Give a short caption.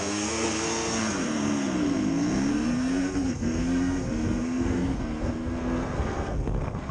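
Kawasaki dirt bike engine racing at full throttle on an ice oval, its pitch climbing slowly as it pulls.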